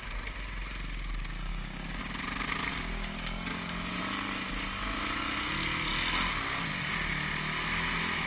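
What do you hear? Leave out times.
Yamaha WR450F single-cylinder four-stroke dirt-bike engine under way, its pitch rising and falling as the throttle opens and closes over rough trail.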